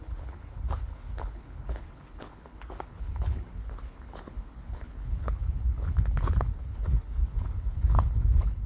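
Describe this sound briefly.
Footsteps of a walker on paths and cobblestones, heard as a string of sharp steps.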